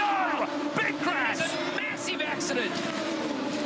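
Aussie Racing Cars' engines running flat out on the straight in a TV broadcast mix, with a steady engine tone. The sound drops out briefly just before the end.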